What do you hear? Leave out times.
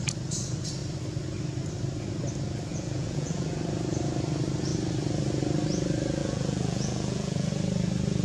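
Outdoor background.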